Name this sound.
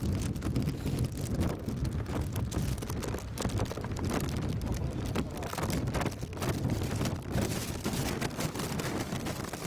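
wind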